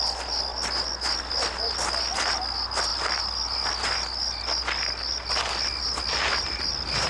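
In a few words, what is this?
cricket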